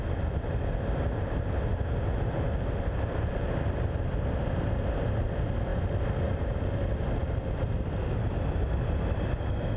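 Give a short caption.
Triumph Speed Triple's three-cylinder engine running at a steady cruise while riding, with wind rush on the microphone. The engine note holds steady, shifting only slightly in pitch.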